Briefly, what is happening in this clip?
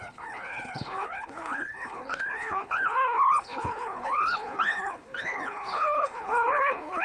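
Newborn Border Collie puppies, two days old, squeaking and whimpering, several at once, with many short, high, wavering cries overlapping without a break.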